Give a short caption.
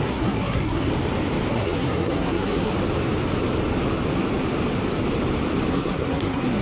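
Water spilling over a low stone dam and rushing downstream: a steady, unbroken rush of falling and flowing water.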